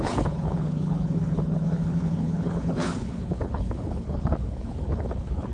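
Vehicle engine running at a steady drone while driving over a rough dirt road, with frequent small knocks and rattles from the bumps. Two brief rushes of noise, near the start and about three seconds in.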